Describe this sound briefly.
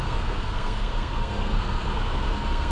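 MaxxForce DT inline-six diesel of an IC CE school bus running under way, heard from the driver's seat inside the cab. Its note rises and falls several times with road noise underneath.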